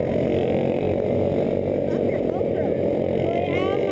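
Racing kart engines running steadily, a continuous mechanical drone. Voices come in near the end.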